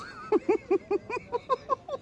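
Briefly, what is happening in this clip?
A person laughing hard.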